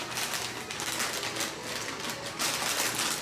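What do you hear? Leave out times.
Crinkling and rustling of a plastic bag or wrapper being handled.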